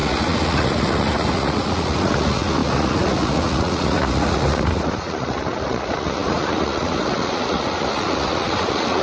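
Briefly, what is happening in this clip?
Caterpillar hydraulic excavator's diesel engine and hydraulics working steadily while it loads earth into a dump truck.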